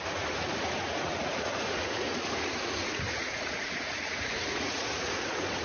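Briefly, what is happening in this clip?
Shallow rocky stream rushing and splashing steadily, with a couple of brief knocks.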